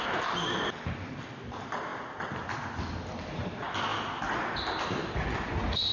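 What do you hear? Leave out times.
Table tennis rally: the plastic ball clicking off the rackets and the table in quick alternation, each hit short and sharp with a brief high ring, echoing in a sports hall.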